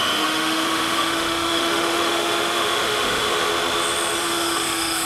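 Bench-top table saw running at full speed with a steady high whine over a dull hum, its motor having just spun up, as a plywood panel is pushed toward the blade for a crosscut.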